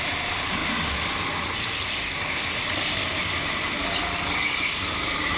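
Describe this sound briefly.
Go-kart running continuously as it is driven around an indoor track, its motor note rising and falling as it slows for corners and speeds up again, over steady noise and a few brief knocks.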